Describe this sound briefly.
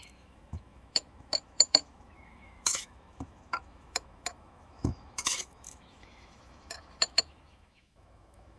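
Glass canning jars and a metal spoon clinking as chopped garlic and chanterelle mushrooms are packed into the jars. The clinks are many, sharp and irregular, a few of them ringing briefly.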